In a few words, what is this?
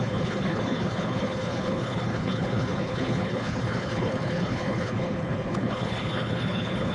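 microwave digester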